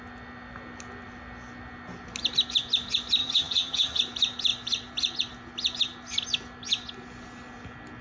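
Australorp chick peeping: a quick run of short, high peeps, about five a second, for some four seconds, then a couple more peeps near the end.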